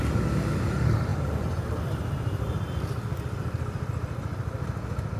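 Honda CBR150R's single-cylinder engine running steadily as the bike rides through city traffic, under a haze of road noise.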